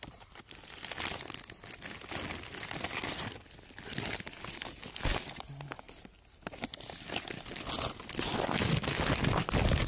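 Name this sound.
digging by hand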